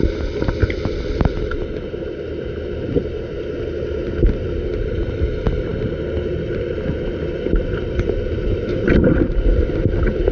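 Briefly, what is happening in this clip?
Steady water sound around a small boat, with scattered sharp knocks and clicks.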